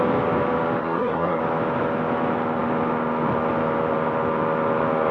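Yamaha RX two-stroke single-cylinder motorcycle engine, fitted with an aftermarket inbuilt expansion-chamber exhaust, running at steady highway cruising revs with an even, unchanging note. The engine is warmed up and running smooth.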